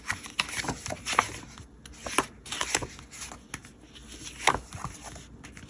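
Pages of a paper sticker book being turned and handled: scattered rustles and quick flicks of paper, the sharpest flick near the end.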